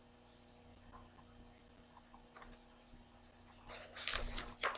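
Pages of a paperback picture book being handled and turned: faint clicks and small paper noises, then a louder rustle of the page turning about four seconds in.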